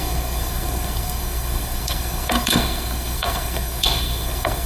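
Scattered light metallic clicks and ticks, about eight in all, from small brake-line parts being handled and fitted by hand into a motorcycle's rear brake caliper: a banjo fitting with its crush washers being set in place finger tight.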